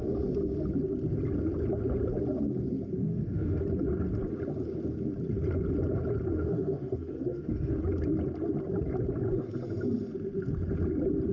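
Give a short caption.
Muffled underwater ambience heard with the microphone under the surface: a steady low rumble and wash of water with a faint hum in it.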